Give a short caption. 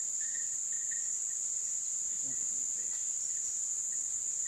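Steady, high-pitched drone of insects, unbroken and even in level.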